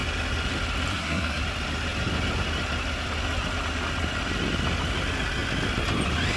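Triumph Tiger 900 Rally Pro's three-cylinder engine running under way, with steady road and wind noise; about six seconds in its revs rise and it gets louder.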